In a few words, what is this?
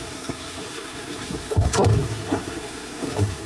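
water tap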